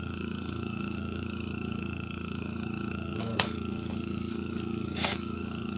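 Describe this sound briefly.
Airbrush air compressor running with a steady, even hum.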